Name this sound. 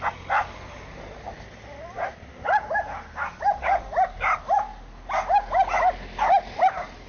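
dog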